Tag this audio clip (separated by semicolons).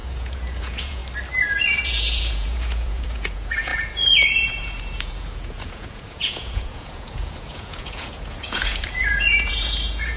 beautiful; bird; birds; birdsong; calls; field-recording; nature